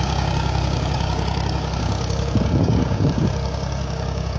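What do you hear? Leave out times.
Valmet 65 tractor's diesel engine running as it pulls a three-disc plough through soil.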